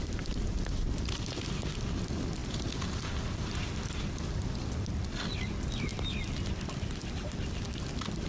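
Wood fire crackling with frequent sharp pops over a steady low rumble. A short high warbling sound comes about halfway through.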